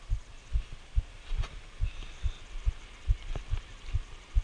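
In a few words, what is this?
footsteps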